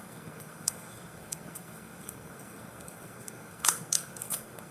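A few small plastic clicks and snaps as the lid of a small jar of loose glitter is worked open: one light click about a second in, then a quick run of three sharper snaps near the end.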